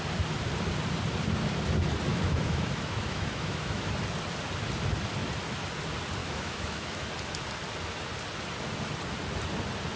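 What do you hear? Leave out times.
Thunderstorm: steady rain hissing, with low rolls of thunder rumbling up and dying away several times.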